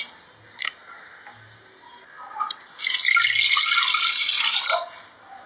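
Dry moong dal grains pouring into an aluminium pressure cooker, ending just after the start. About three seconds in, water is poured onto the dal in the cooker for about two seconds, then stops.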